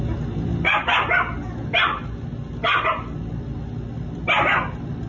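Three-month-old Shih Tzu puppy barking at its reflection in a mirror: short, high-pitched yappy barks, a quick run of three about half a second in, then single barks about once a second and a last pair near the end.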